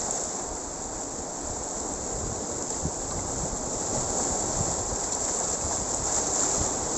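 Sea surf breaking and washing over shoreline rocks in a steady wash, with wind buffeting the microphone.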